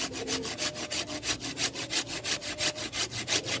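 A fast, even rhythm of rasping strokes, high-pitched and steady, with a faint thin tone now and then.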